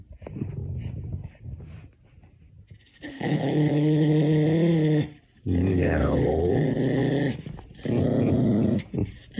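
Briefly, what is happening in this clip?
Pomeranian growling over his pink treat-dispensing turtle toy.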